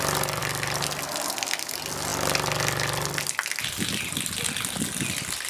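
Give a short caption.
A stream of water pouring steadily from a clear tube.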